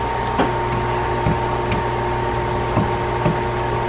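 A few faint, uneven clicks and ticks of a micro screwdriver turning a small screw into the metal side shield of a Shimano Tyrnos 10II fishing reel, over a steady low hum.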